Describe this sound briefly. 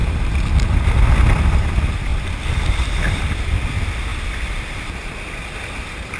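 Seawater rushing and splashing along the hull of a sailing yacht under way in a building breeze.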